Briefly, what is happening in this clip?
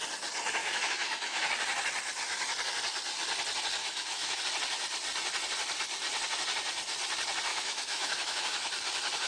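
Loud, steady hiss of gas and drilling mud jetting out of a drill pipe that has broken through the ground surface: a blowout from a directional well that went off course and came up at the surface.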